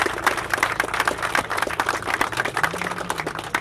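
A group of people applauding: many overlapping hand claps.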